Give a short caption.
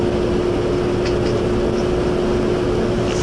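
Steady background hum: one constant tone over even hiss, with a few faint clicks.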